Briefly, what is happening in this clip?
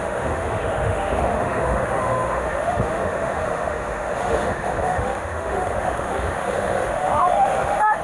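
Several small motorcycles running steadily together at low speed, with a rumbling wash of wind on the microphone.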